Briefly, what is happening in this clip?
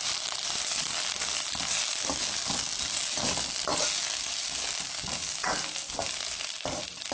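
Chopped onion, cabbage and cherry tomatoes sizzling in hot oil in a stainless steel wok, with a metal ladle stirring and scraping them in many small clicks.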